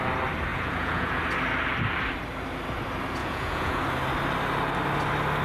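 Twin Garrett TPE331 turboprop engines of a Cessna 441 Conquest II running at high power, a steady engine and propeller drone. A low hum in it grows stronger from about three and a half seconds in.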